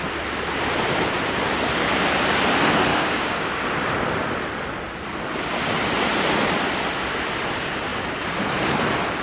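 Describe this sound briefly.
Small sea waves breaking and washing up on the beach.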